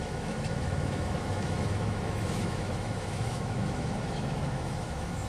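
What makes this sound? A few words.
diesel locomotive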